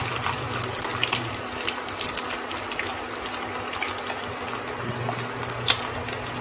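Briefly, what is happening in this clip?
An egg frying in oil in a nonstick pan, giving a steady sizzle over the induction cooktop's low hum.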